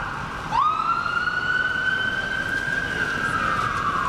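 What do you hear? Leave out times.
Emergency vehicle siren on a city street.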